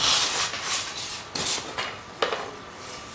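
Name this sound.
balsa wood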